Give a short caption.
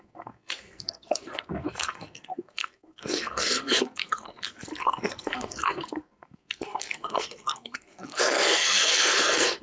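Close-up mouth sounds of a person eating pork tail and rice by hand: wet chewing with many short smacks and crunches.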